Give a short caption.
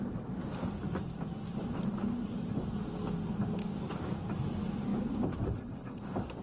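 Steady loud rumble of a sailing catamaran driving fast through rough water in strong wind, with a few scattered knocks as the hulls bounce over the waves.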